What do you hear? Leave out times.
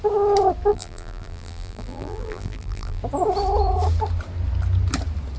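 Domestic hens clucking as they feed.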